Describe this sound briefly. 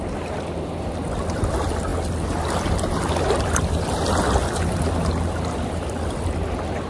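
Fast river water rushing and lapping around a drifting raft, with wind buffeting the microphone as a low rumble.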